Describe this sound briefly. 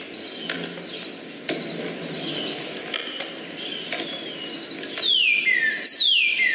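Northern cardinal singing.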